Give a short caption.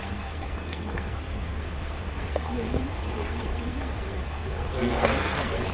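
Low steady rumble of wind on the microphone over calm river water.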